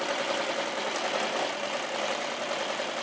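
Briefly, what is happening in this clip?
Dürkopp Adler 204-370 heavy-duty triple-feed sewing machine stitching thick lifting-sling webbing, running steadily at speed.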